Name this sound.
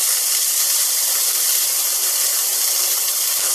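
frying food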